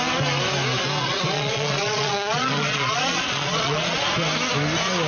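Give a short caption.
Several gas-powered 5th-scale RC trucks' small two-stroke engines running at once, revving up and down over and over so that their pitches keep rising and falling.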